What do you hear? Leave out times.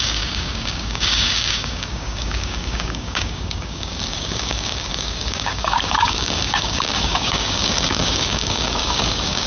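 Chicken thighs sizzling on a small grill over a wood campfire, a steady hiss with scattered crackles and pops from the fire.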